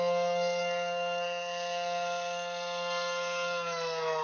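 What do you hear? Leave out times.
ACA Howler rotating civil defense siren sounding a steady tone, swelling and fading slightly as its horn turns.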